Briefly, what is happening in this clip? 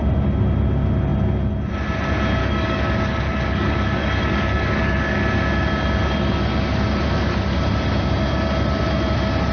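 Helicopter turbine engine and rotors heard inside the cabin: a loud steady drone with a steady whine on top.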